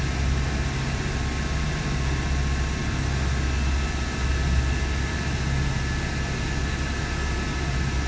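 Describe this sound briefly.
Paper tube polishing machine running steadily: a constant low motor hum with a faint high whine and hiss over it.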